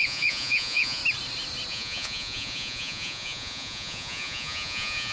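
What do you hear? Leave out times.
Osprey calling.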